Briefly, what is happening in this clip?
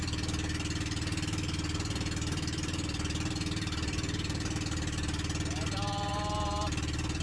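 Engine of a motorized outrigger boat running steadily under way.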